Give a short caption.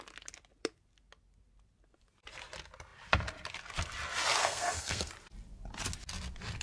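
Plastic piping bag crinkling and rustling as batter is pushed down into it with a plastic scraper, a string of crinkly swishes.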